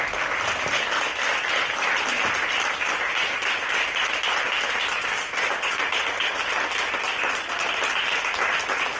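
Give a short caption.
Theatre audience applauding at a curtain call.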